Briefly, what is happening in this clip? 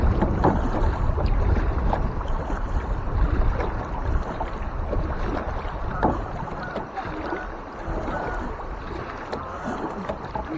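Canoe paddling on moving river water, with wind rumbling on the microphone and a few light knocks.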